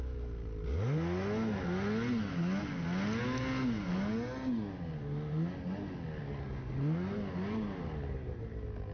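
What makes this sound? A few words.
snowmobile engine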